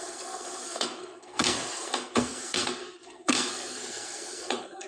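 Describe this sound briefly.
Metal parts clinking and knocking as gears and a shaft are seated by hand in an aluminium CVT transmission case.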